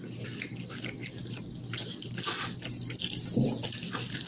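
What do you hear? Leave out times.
Steel knife and fork cutting a steak on a ceramic plate: scattered light clicks and scrapes of metal on the plate, at an uneven pace.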